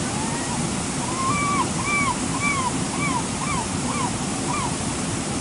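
A gull calling a series of about eight short, arched, yelping notes, about two a second, over the steady rush of a waterfall.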